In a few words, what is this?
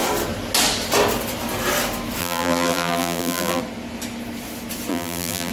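hammer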